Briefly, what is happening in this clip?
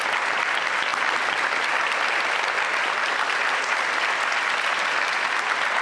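Audience applause in a concert hall, a steady unbroken clapping that neither swells nor fades.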